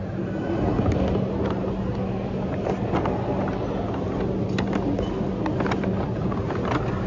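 A paper takeaway bag rustling and plastic food containers clicking and knocking on a table as a meal is unpacked, over a steady background hum.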